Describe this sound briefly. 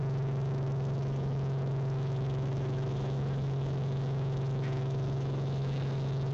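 Helicopter engine and rotor noise heard from inside the cabin during takeoff and climb: a loud, steady drone with a strong low hum.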